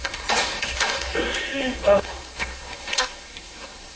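A few sharp, irregularly spaced clicks and knocks as hands work inside an open desktop computer tower, over a low steady hum.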